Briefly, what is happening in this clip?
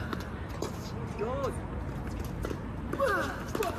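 Doubles tennis in play.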